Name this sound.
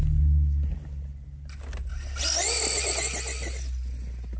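RC car motor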